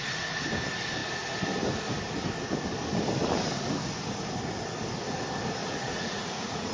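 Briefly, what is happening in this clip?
F-16 fighter jet engines running on the ground: a steady rushing noise with a thin high whine over it for most of the time.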